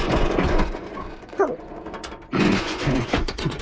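Rattling, ratcheting mechanical noise from a toy pedal car being worked, in two long stretches, with short pug grunts between them and near the end.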